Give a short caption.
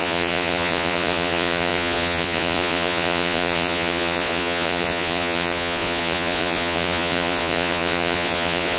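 Heavy rain pouring steadily, a dense, even hiss with no let-up.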